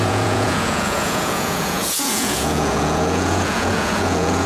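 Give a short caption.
Heavy off-road truck diesel engine running under load and revving up and down repeatedly, with a few short sharp hisses.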